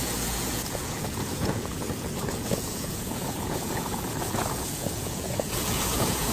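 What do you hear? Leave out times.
Kitchen faucet running, its stream splashing over bunches of herbs and green onions as they are rinsed by hand.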